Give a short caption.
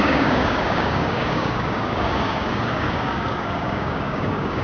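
Steady city street traffic, cars and other motor vehicles driving past.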